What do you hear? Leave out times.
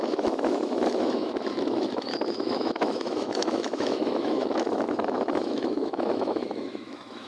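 Wind rushing over the microphone of a moving motorcycle, with its engine running underneath.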